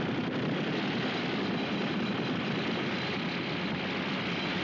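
Rock-drilling machinery running, a steady, loud mechanical din with no breaks.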